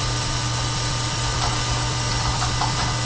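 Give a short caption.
A steady low hum under a constant hiss.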